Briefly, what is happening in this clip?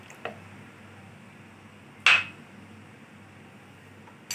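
Tamarind water poured from a cup into a pot of boiling chickpeas.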